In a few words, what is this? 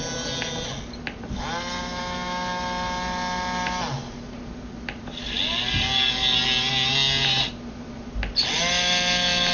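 robot arm motor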